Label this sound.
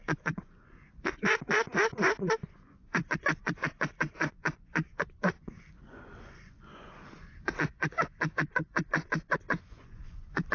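duck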